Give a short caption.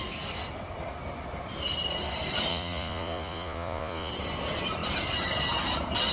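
Nagoya Rinkai Railway diesel locomotives hauling a train slowly past, their engines making a steady low drone. Over it.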